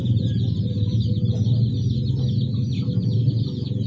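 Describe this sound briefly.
Fowl clucking in short, scattered calls over a steady low rumble and a constant high chirring.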